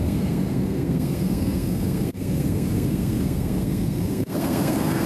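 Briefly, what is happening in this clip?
Steady low noise of a jet airliner's engines and airflow heard inside the passenger cabin.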